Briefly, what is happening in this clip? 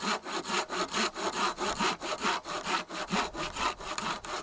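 Silky Bigboy 2000 folding pull saw cutting through a wooden pole in quick, even strokes, with a few brief pauses.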